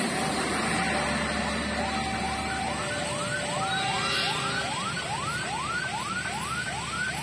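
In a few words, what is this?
level crossing alarm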